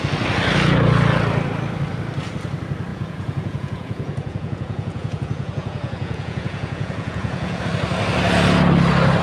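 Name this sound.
vehicle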